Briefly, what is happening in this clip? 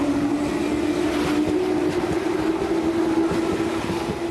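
A 113 series electric multiple unit pulling away, its traction motors whining and rising in pitch as it gathers speed. Its wheels click and clatter over the rail joints, the sound fading as the train draws off.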